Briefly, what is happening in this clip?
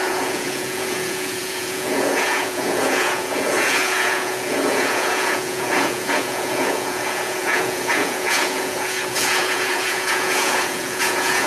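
Heavy-duty K9 high-velocity dog grooming dryer blowing through a Bernese mountain dog's thick coat.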